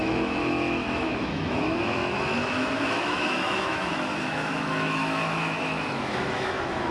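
Drag-racing Chevrolet Camaro and a second car accelerating hard down the drag strip at full throttle. The engine note climbs in pitch and drops back at each upshift.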